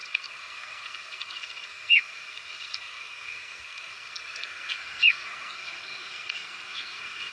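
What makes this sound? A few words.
lark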